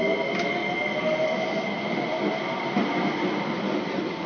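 Inside a JR Kyushu 305 series electric train car standing at a station: a steady high whine of the onboard electrical equipment, with a lower tone slowly rising over the first couple of seconds. There is a sharp click about half a second in.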